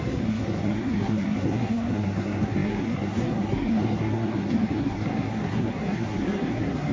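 Supermarket background: a steady hum from the refrigerated display cases, with the low rumble of a shopping trolley being pushed along the aisle.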